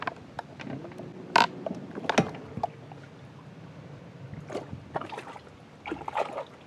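Scattered knocks and splashes from a small boat being moved across the water, with the sharpest knock a little under one and a half seconds in.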